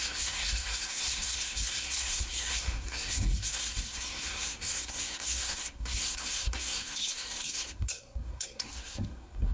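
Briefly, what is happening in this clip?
Wire whisk stirring and scraping around a stainless steel pot of melting butter, milk and sugar. It goes in long runs broken by a few short pauses.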